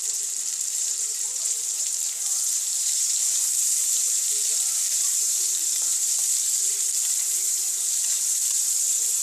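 Sliced onions, garlic and ginger sizzling in hot oil in a wok; the sizzle grows louder about two and a half seconds in.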